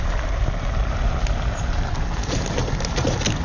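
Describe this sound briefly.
Wood fire crackling in a Prakti wood-burning stove.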